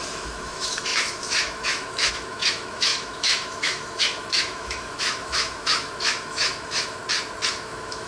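Hand-twisted glass spice mill grinding, a rhythmic run of short gritty scrapes at about three a second.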